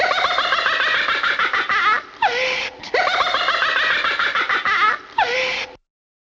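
High-pitched laughter, a clip of about two seconds played twice in a row, each time ending on a short falling cry.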